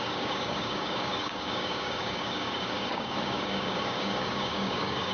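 Victor 16" x 30" metal lathe running under power, a steady mechanical hum with several held tones. Two sharp clicks, about a second and a half apart, come as the feed-range selector dial is turned.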